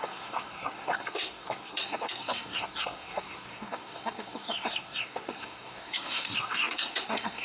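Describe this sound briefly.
Backyard chickens clucking and chirping, with many short, high calls scattered throughout.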